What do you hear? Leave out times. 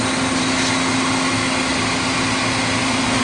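Royal Master TG 12x3 centerless grinder running under power.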